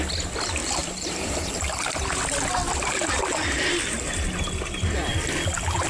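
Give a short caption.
Lake water lapping and sloshing at the shore, with wind buffeting the microphone in a low rumble.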